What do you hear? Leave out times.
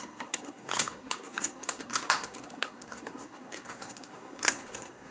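Hot Wheels blister package being torn open by hand: plastic and cardboard crackling, with irregular sharp clicks and snaps.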